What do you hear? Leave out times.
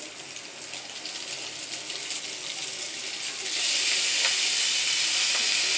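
Egg and tomato frying quietly in a hot wok.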